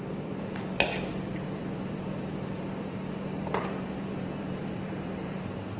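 A metal spoon knocks twice against dishes while boiled green beans are scooped into a baking dish, over a steady low hum.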